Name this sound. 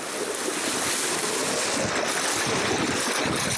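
ocean waves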